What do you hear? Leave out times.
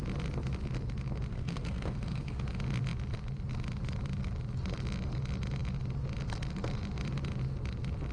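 Steady road noise from travelling along the road: a low, even drone with wind buffeting the microphone, unbroken throughout.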